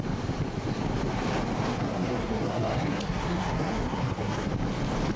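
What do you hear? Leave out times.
NJ Transit commuter train running at speed, heard at an open window in the vestibule between cars: a loud, steady rumble of steel wheels on the rails with repeated clicks from the track.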